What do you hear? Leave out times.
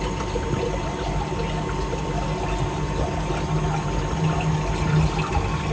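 Aquarium filtration running: steady water flow with a constant pump hum.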